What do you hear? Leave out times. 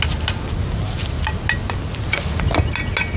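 Steel meat cleaver chopping a crumbly lump on the ground.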